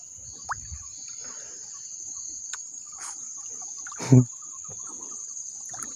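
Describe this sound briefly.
A hooked fish being played at the side of a small boat, with faint splashes and knocks over a steady high-pitched drone.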